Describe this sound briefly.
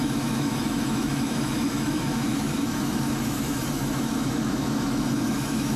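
Steady, unchanging drone of an aircraft in flight, heard from inside its cockpit: engine and rushing air, a heavy low rumble with thin steady whining tones above it.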